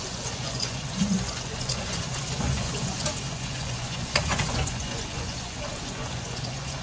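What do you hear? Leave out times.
Breaded chicken breast pieces frying in a pan of hot oil.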